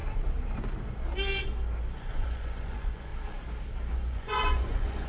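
Vehicle horn sounding two short toots about three seconds apart, over the steady low rumble of a vehicle on the move.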